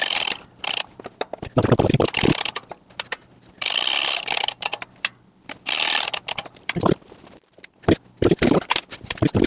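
Steel parts of a universal joint (bearing cups, yoke and sockets) being handled and set in a hydraulic shop press to press new U-joint cups into a driveshaft yoke: a string of short, irregular metallic clinks, clunks and rattles.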